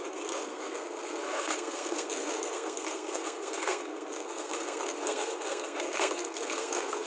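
Plastic courier mailer pouch crinkling and crackling as it is pulled, bitten and torn open by hand, a run of short sharp crackles with a louder one about five and a half seconds in.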